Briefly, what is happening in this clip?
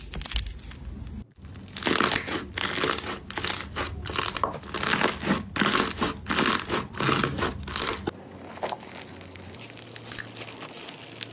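Hands squeezing, stretching and poking several different slimes in turn, with crackling, crinkling and tearing sounds.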